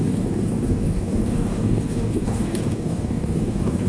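Steady low rushing of small waves lapping at a rocky seashore, with no single event standing out.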